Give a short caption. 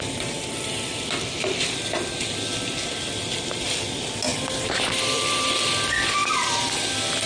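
Shrimp, garlic and onion sizzling in a nonstick frying pan while a spatula stirs them.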